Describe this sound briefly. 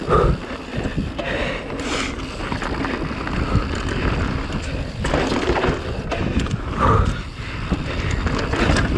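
Giant Reign Advance enduro mountain bike racing down a dirt trail: a steady rumble and hiss of tyres and drivetrain rattle, with wind on the microphone.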